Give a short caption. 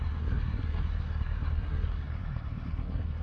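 BMW police motorcycle engine idling close by, a steady low rumble.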